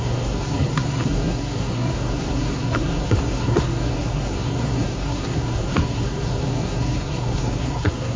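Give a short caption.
Robin engine driving a water pump, running steadily.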